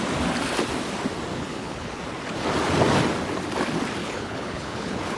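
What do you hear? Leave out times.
Small surf breaking and washing in the shallows.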